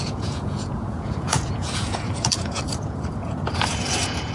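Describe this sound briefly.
Scattered small sharp clicks and taps of a metal pick working the locking clips of the airbag's plastic wiring connectors as they are unplugged.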